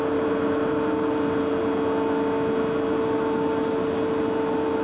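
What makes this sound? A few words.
ship engine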